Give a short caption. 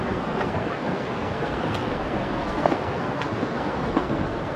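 Shallow mountain creek running over gravel and stones: a steady rush of water with a few small clicks and splashes here and there.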